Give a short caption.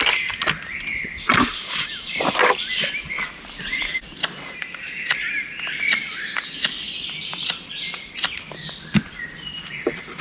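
Hammer driving a wooden peg into a hole bored in a dry oak log.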